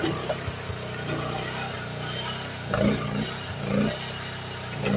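Groundhog KH14G mini excavator's engine running steadily as the machine travels on its tracks, with three short louder swells in the second half.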